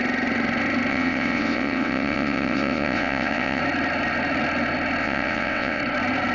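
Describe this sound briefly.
Bajaj Pulsar 200NS motorcycle's single-cylinder four-stroke engine running steadily while riding.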